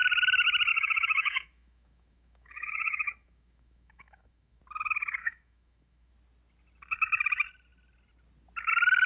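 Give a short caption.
Animal calls in three runs.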